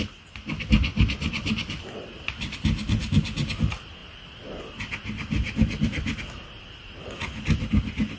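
A coin scraping the scratch-off coating from a Cashword scratchcard, faint, in several short runs of quick strokes with brief pauses between.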